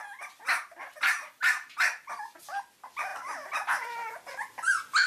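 A litter of Shar-Pei puppies yipping and whimpering: many short, high calls in quick succession, some sliding up and down in pitch.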